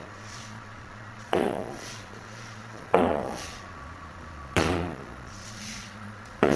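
Heeled dance shoes striking a wooden floor: four heavy steps about a second and a half apart, each with a short ringing echo, over a faint steady hum.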